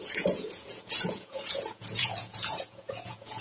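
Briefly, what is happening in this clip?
Thin plastic (LDPE) protective sleeve rustling and crinkling in irregular bursts as a pen tablet is slid out of it by hand.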